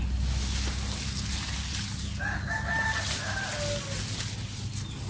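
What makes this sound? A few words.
rooster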